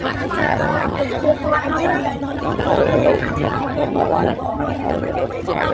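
Several people talking over one another, a babble of overlapping voices.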